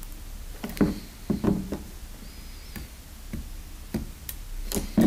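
Water-pump pliers squeezing a headlight lens onto its housing, making a handful of irregular clicks and knocks of metal on hard plastic. The loudest knock comes near the end.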